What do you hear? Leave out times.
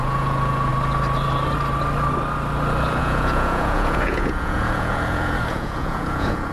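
Motorcycle engine running while the bike is ridden, heard from on board. Its note climbs slowly as the bike gathers speed.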